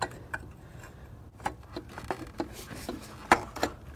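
Scattered light clicks and knocks of a new water pump and its metal coolant pipe being handled and pushed into place on the engine block, with the sharpest knock a little before the end.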